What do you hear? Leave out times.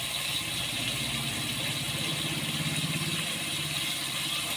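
Pork steaks sizzling steadily in hot oil and sauce in a pot, with a few sharp clicks of metal tongs against the pot.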